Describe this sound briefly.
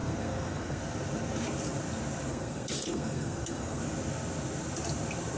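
Steady hiss of kitchen background noise, with a few light clicks and knocks scattered through it.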